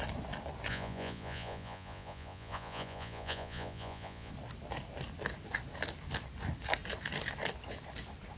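Several rabbits biting and chewing raw red cabbage: faint, irregular crisp crunches, several a second, thinning out near the end.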